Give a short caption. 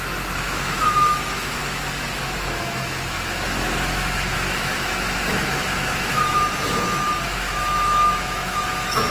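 Chevrolet C5500's Duramax 6.6-litre V8 turbo-diesel engine running steadily at idle. A faint high steady tone sounds now and then over it.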